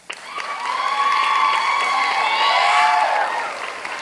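Audience applause with high-pitched cheering and whoops. It breaks out suddenly after a moment of near silence and swells over the first second.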